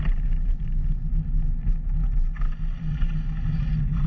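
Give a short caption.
Wind buffeting the microphone of a camera moving along a paved path: a steady, loud low rumble.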